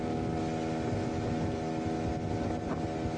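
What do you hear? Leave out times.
15 hp outboard motor running steadily at cruising speed, driving a small boat along a river, with water rushing past and wind on the microphone.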